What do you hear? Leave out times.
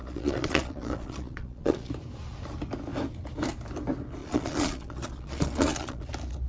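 Items being packed by hand into a bucket bag: irregular rustling, crinkling and light knocks as things are pushed and shuffled into its compartments.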